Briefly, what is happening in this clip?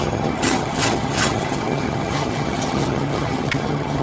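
Gloved hands handling tissue and a plastic bin bag: a sharp click, three short rustles soon after, and another click later, over a steady low electrical hum.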